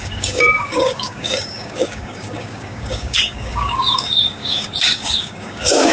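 Close-miked eating of noodles: wet mouth clicks and smacks, a few short high squeaks, and a louder slurp of noodles about five and a half seconds in.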